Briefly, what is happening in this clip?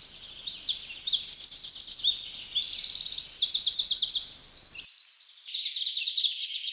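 Birds chirping.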